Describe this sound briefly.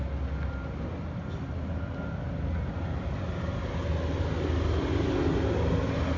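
Bobcat skid-steer loader with a milling attachment running and driving past close by.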